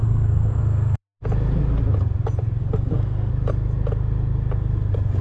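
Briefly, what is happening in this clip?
Small motorcycle engine running steadily under way, with many small knocks and rattles as it rides over a rough dirt track.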